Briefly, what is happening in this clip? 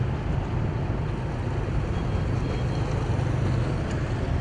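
Steady road-traffic noise: a continuous low hum under an even hiss.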